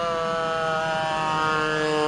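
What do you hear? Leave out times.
Petrol engine of a radio-controlled Fiat CR38 model plane running in flight, its buzzing note wavering a little in pitch and growing steadily louder as the plane closes in.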